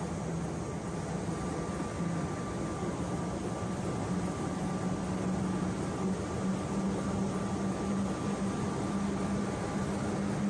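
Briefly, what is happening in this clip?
KBA Rapida 75 sheetfed offset printing press running.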